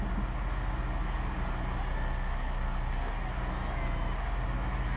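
Fire truck engine running steadily with a low, even hum as the truck drives, heard up close from a camera mounted on the truck's body, with a constant haze of road and air noise over it.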